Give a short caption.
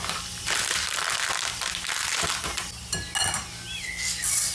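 Tap water running and splashing through pearl barley in a fine-mesh metal sieve as the barley is rinsed.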